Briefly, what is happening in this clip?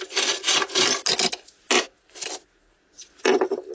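Rusty steel Tonka toy bulldozer being taken apart by hand: metal parts clinking, rattling and scraping against each other and the bench in irregular bursts.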